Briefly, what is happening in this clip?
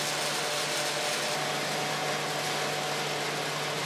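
Small electric flat-die wood pellet mill running under load, its motor and rollers pressing sawdust through the die to make pellets: a steady mechanical hum.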